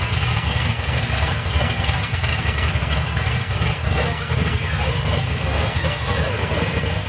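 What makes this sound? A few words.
truck engine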